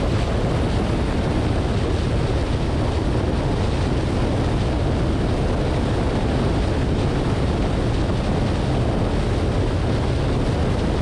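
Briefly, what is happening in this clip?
Steady wind and road noise from a 2018 Nissan Armada on the move, an even rushing with no changes or distinct events.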